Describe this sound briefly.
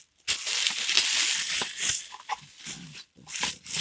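Plastic packaging (clear plastic bags and bubble wrap) crinkling and rustling as it is handled, in several bursts with short pauses between them.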